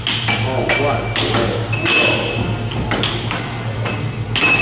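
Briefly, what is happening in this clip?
Air hockey puck and mallets clacking in quick play.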